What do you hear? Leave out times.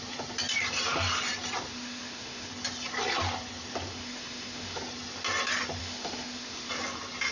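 Onion pakoras in gram-flour batter deep-frying in hot oil with a steady sizzle.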